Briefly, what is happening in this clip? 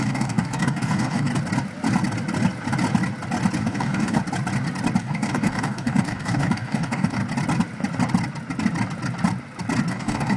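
North American P-64's Wright R-1820 Cyclone nine-cylinder radial engine being started after about 20 years without running.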